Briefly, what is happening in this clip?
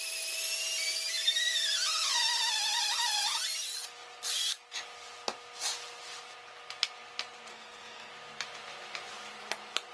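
Stanley 18V cordless drill turning a wooden dowel through a wood-threading jig, its motor whine rising and falling in pitch with the trigger.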